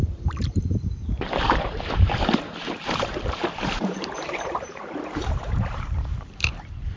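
Wading boots splashing and sloshing step after step through shallow creek water, with a single sharp click near the end.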